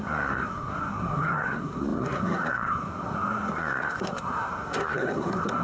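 A chorus of spadefoot toads calling: short nasal calls repeating about every half second to a second over a continuous drone of more calling toads, with a few faint clicks.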